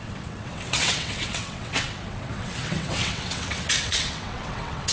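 Scattered brief rustles and clicks of hands handling things at a workbench, about one a second, over a low steady hum.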